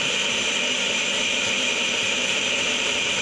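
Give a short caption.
Power tool with a cut-off disc grinding through a car's metal flywheel, a loud, steady, high-pitched grinding whine.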